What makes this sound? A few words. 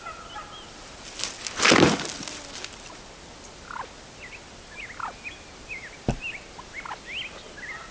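turkey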